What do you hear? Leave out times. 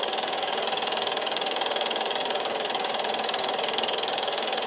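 8mm film projector running: a steady mechanical whir with a fast, even clatter from its motor and film-advance mechanism.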